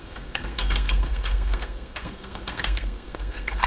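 Typing on a computer keyboard: a quick, irregular run of keystrokes, over a steady low hum.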